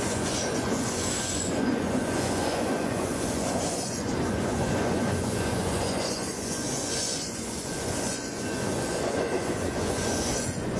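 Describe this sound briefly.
Double-stack intermodal container cars of a freight train passing close by at speed: a loud, steady rush of steel wheels on rail, with a thin steady high tone riding over it.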